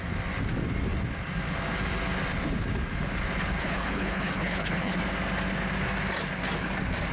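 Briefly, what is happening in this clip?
Volvo timber lorry's diesel engine running steadily, driving the hydraulics of its Loglift crane as it loads pulp logs, with a few knocks of wood in the grapple.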